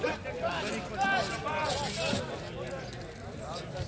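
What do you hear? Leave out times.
Men's voices talking and calling out at an open-air football pitch.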